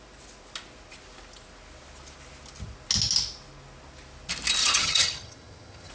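An Agilent U1273AX handheld multimeter being set down on the bench and its rotary switch turned: a short clatter about two and a half seconds in, then a run of quick clicks about a second later.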